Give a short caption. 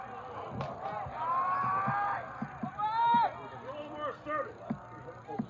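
A flock of geese honking, many calls overlapping.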